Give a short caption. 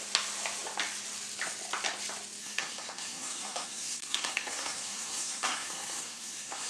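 Gloved hands rubbing a wet seasoning paste into a leg of lamb in a thin disposable aluminum foil pan: irregular crinkles and crackles of the foil and rubbing of the meat.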